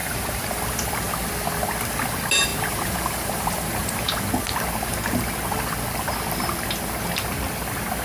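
Battered fish fillets deep-frying in the oil of an electric deep fryer, which bubbles steadily with scattered small pops and crackles. There is one sharp click about two and a half seconds in.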